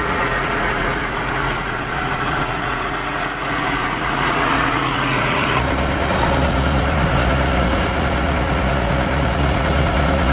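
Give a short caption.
Heavy forestry machine's diesel engine running steadily with a low, even beat.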